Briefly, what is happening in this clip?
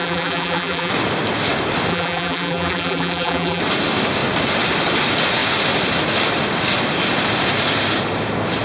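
Portable gas grill cooking kebab burger under foil: a steady hiss with irregular crackles.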